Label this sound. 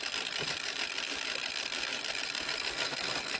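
winch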